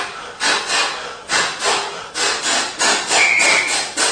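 A man's short, sharp hissing exhalations, about three a second, each pushed out with a shadowboxing punch, elbow strike or uppercut during a hard Tabata interval.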